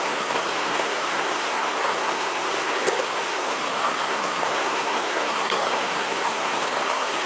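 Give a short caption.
Small waterfall splashing over rocks into a shallow pool: a steady, unbroken rush of falling and bubbling water.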